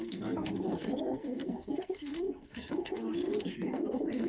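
Several Georgian fighting pigeons cooing together, with steady, overlapping warbling coos that rise and fall in pitch.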